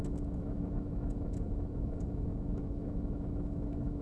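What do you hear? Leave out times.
A steady low hum with a held tone throughout.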